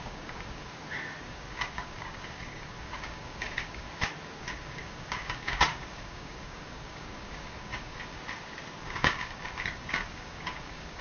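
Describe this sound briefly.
A 3x3 Rubik's cube being turned quickly by hand, its plastic layers clicking and clacking in quick runs of turns with short pauses between.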